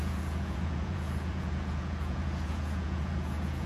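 A steady low droning hum, unchanging throughout, with no distinct events in it.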